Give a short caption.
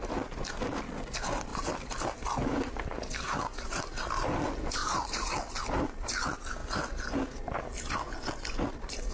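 Close-miked biting and crunching of compacted shaved ice coated in passion fruit pulp, a dense, continuous run of crisp crunches as it is chewed.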